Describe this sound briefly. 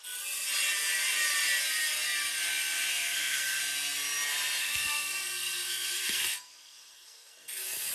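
Tool noise from tile work: rasping, scraping and cutting sounds in several loud stretches that stop abruptly.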